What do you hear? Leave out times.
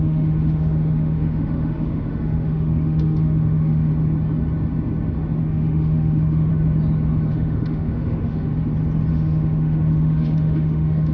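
Boeing 737-800's CFM56-7B jet engines idling while the airliner stands still, heard from inside the cabin over the wing: a steady low hum over a rumble that swells and dips gently.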